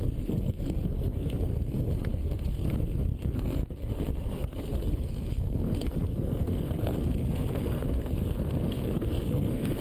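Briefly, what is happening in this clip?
Wind buffeting an action camera's microphone and mountain bike tyres rumbling over a dirt and gravel trail while riding downhill, with occasional knocks and rattles from the bike over bumps.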